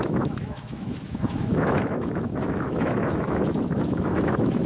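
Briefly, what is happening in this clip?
Indistinct voices over the footfalls of canicross runners and their dogs passing close by.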